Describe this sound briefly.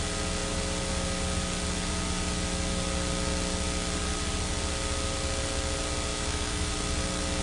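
Steady electrical hum with hiss, and no other sound.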